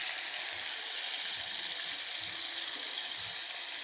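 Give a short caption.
Marinated chicken livers and gizzards sizzling as they fry in hot oil in a pan.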